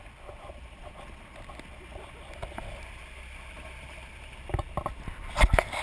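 Motorcycle riding on a gravel road: a steady low engine hum under wind and road noise, with a run of sharp knocks and rattles near the end.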